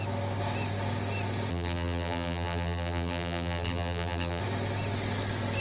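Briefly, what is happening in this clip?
A newly hatched quail chick peeping.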